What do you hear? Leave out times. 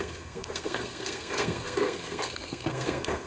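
Handling noise from a handheld camcorder as it is zoomed and refocused.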